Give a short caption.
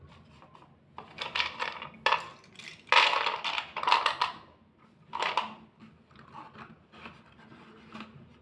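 Slate pencil sticks clattering and clicking against one another and the plastic tray as they are handled and sorted, in irregular bursts of sharp, crunchy clicks.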